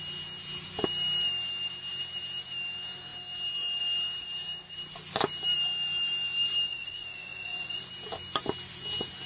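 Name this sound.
router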